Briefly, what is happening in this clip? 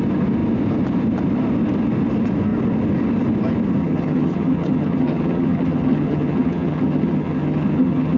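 Cabin noise inside an Airbus A320-200 on approach: a loud, low, steady drone of the engines and rushing air.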